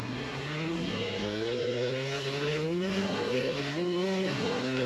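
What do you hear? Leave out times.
Off-road buggy engine accelerating hard, its pitch climbing and dropping back several times as the revs rise and fall.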